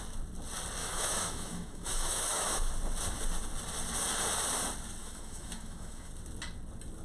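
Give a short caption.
Plastic packing wrap rustling and crinkling as it is pulled off a telescope by hand, continuous and uneven.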